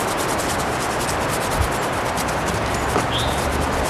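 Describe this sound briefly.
A hand rubbing and smearing paint across a large canvas, with quick, repeated scratchy strokes.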